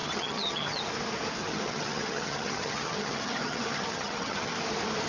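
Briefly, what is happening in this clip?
Waterfall cascading into a pool: a steady rush of falling water.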